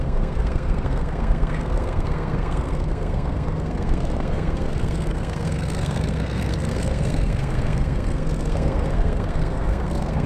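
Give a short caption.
Westland Sea King search-and-rescue helicopter flying a low display pass, its main rotor beating steadily over the engine noise.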